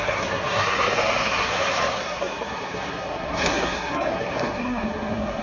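Red Bull RB7 Formula One car's Renault V8 running in the distance. Its engine note holds steady at first, then falls in pitch over the last few seconds as the revs drop. There is a short burst of noise about three seconds in.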